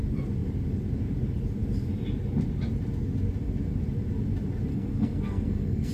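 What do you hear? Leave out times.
Train running along the track, heard from inside the driver's cab: a steady low rumble of engine and running gear, with occasional faint clicks from the wheels.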